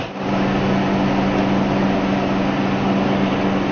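Factory machinery running steadily: a low, even hum with a few held tones over machine noise. The sound changes abruptly just after the start, with a brief dip in level.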